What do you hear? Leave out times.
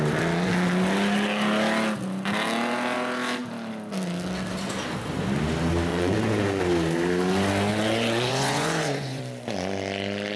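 Fiat 131 Abarth rally car's four-cylinder engine driven hard on a gravel stage, its revs climbing and falling over and over through gear changes and throttle lifts.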